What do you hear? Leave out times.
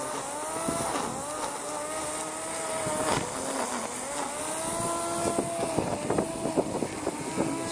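Grass trimmer (brush cutter) motor running, its pitch sagging and climbing back again and again as it cuts grass.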